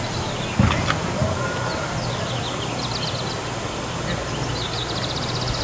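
Small birds chirping, with quick trills and short falling notes, over a steady low hum; a brief thump about half a second in.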